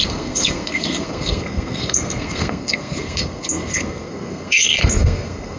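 Small birds chirping, short high calls scattered throughout. About four and a half seconds in, a brief louder rustle with a couple of dull knocks as the air rifle and its scope are handled.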